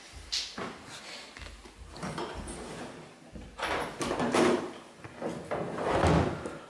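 Rummaging inside a hard plastic Hardcase drum case: scattered knocks and scrapes of the plastic shell and its contents, with the sharpest knocks about four and six seconds in.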